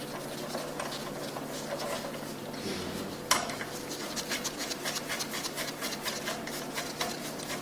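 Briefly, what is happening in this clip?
Light metallic clicks from a hand tool loosening the flange-shaft bearing bracket on a six-speed manual gearbox, over a steady low hum.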